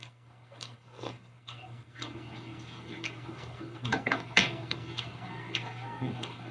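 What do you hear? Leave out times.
Eating sounds: a spoon clicking and scraping in a plastic food container, and chewing.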